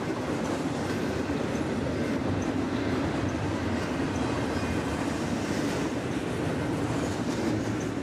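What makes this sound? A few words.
freight train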